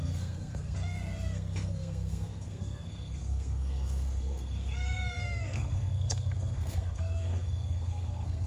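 Cat meowing three times, each call rising and then falling in pitch, the middle one the loudest. A steady low rumble runs underneath and drops away shortly before the last meow.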